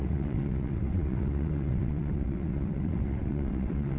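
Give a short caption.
Cabin noise of a Boeing 737-800 taxiing, its CFM56 turbofan engines at low power: a steady rumble with a low hum.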